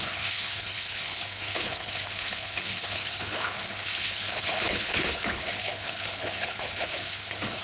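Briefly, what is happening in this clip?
Shredded beetroot frying and sizzling in oil in a clay pot while a wooden spoon stirs it.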